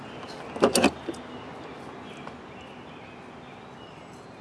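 A quick cluster of sharp metal clicks about a second in, as a pair of scissors is picked up off the table among other hand tools; after that only a faint steady background hiss.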